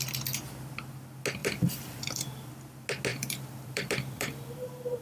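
Irregular, faint clicks and taps of a computer keyboard and mouse, a dozen or so spread unevenly, over a low steady hum. They come as drawn lines are being deleted from a trading chart on screen.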